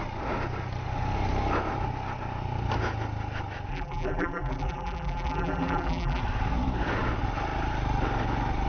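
Royal Enfield Himalayan's single-cylinder engine running steadily as the motorcycle is ridden over a dirt track, with a few scattered clicks and knocks.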